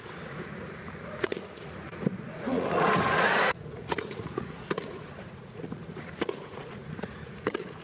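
Tennis racket strikes on the ball during a grass-court rally, sharp single hits under a second apart. About two and a half seconds in comes a short swell of crowd noise that cuts off suddenly.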